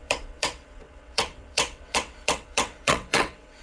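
Hammer driving a nail into a thin wooden slat: about ten sharp blows, three at first, a short pause, then a quicker run of strikes with the last ones loudest.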